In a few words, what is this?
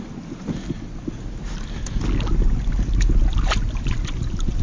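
fish splashing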